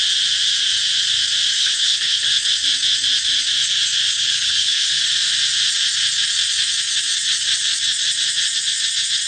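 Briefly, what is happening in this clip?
A chorus of many cicadas singing together: a very loud, steady, high-pitched buzz.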